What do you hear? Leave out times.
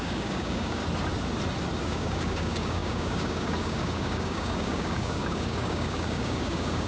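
Combine harvester running steadily while its unloading auger pours wheat grain into a tractor trolley: an even, loud machine noise with a low hum.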